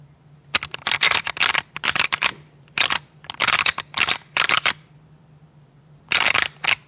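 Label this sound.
rattle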